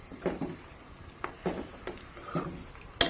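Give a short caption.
Water poured onto hot masala and chicken in a pressure cooker.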